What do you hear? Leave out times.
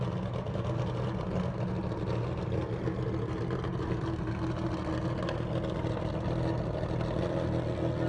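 Ferrari Enzo's naturally aspirated V12 with a Capristo exhaust, running at idle after a cold start.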